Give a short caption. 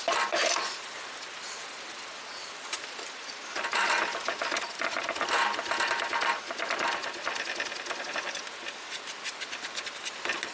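Molding sand being scooped and dropped into a wooden casting flask over a pattern.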